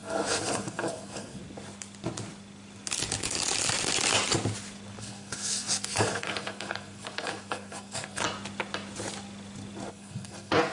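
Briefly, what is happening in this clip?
A deck of tarot cards being shuffled and handled, in bursts of soft flicking and slapping of card on card.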